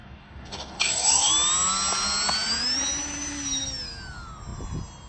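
Brushless electric motor and propeller of a 43-inch Twisted Hobbies Edge 540 V3 foam RC plane throttling up for takeoff: a whine rises sharply about a second in, holds high, then drops in pitch and fades as the plane climbs away. Wind rumbles on the microphone throughout.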